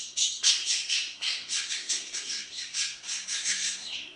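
A rapid run of shrill chirping squawks from an animal, about four a second, lasting about four seconds, with one more burst near the end.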